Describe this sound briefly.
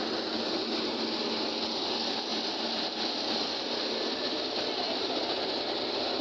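Eicher tractor driving a thresher that is threshing mustard, the engine and threshing drum running at a steady working speed.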